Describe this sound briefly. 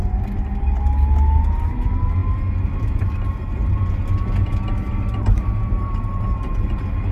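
Electric drive motor of a Q-Runner enclosed mobility scooter, whining as it picks up speed.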